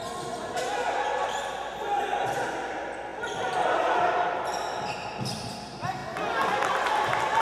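Natural game sound from an indoor basketball court: a ball bouncing on the hardwood amid the voices and shouts of players and spectators, echoing in a large hall.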